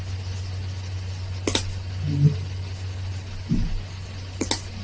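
Two crisp computer mouse clicks about three seconds apart, placing markers, over a low steady hum.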